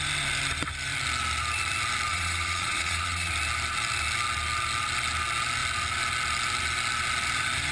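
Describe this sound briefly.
Engines of a three-engine supercharged modified pulling tractor, very loud and close, idling steadily.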